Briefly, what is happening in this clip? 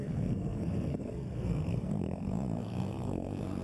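Motocross bike engine under race load, heard from the bike itself. Its pitch climbs and drops again and again as the rider accelerates and backs off around the track.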